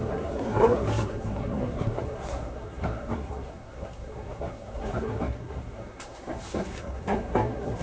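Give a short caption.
Inside a Hankyu 1000 series car standing at a platform: a steady low hum with scattered knocks and clicks.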